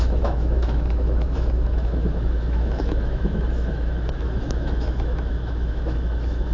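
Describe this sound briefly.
Shonan Monorail 5000 series suspended monorail car running along its track beam, heard inside the car: a steady low rumble and hum with a few faint clicks.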